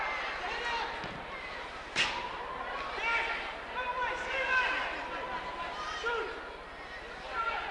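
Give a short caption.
Indoor arena crowd noise with scattered voices.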